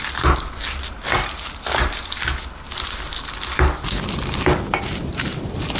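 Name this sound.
food mixing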